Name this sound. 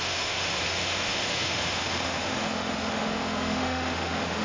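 drill press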